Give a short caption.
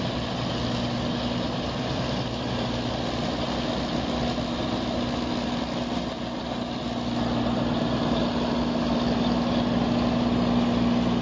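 Rice combine harvester's diesel engine running steadily, with a steady hum from its drives.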